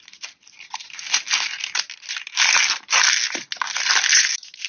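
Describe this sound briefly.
A thin white wrapper crinkling and rustling in irregular bursts as it is unfolded by hand from a small watercolour pan.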